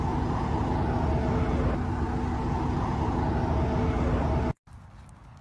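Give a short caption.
Steady road and engine noise of highway traffic heard from beside a car, with a steady hum of several tones.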